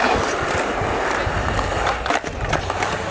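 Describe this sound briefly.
Skateboard wheels rolling over concrete, a steady rumble.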